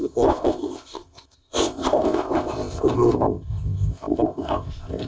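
Lumps of charcoal tumbling out of a plastic bag onto bricks in a brazier, knocking and clattering against each other while the bag crinkles. A first rush of pouring, a brief pause about a second in, then continuous rustling and clatter as the rest of the bag is shaken out.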